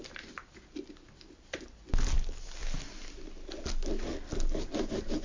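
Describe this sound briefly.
Knife sawing through a pumpkin's shell and a metal spoon scraping out the stringy pulp.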